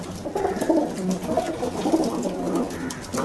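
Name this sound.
pigeon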